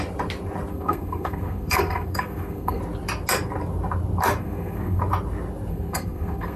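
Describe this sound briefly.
Spanners clinking on the steel axle nut and hub of a moped's rear wheel as the 17 mm axle lock nut is worked loose: sporadic sharp metallic clicks.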